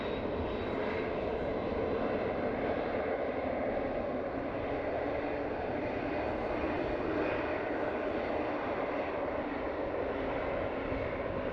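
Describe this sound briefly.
Boeing 747-8F's four GEnx-2B turbofan engines running at taxi power as the freighter rolls along the taxiway: a steady jet rumble with a thin high whine held throughout.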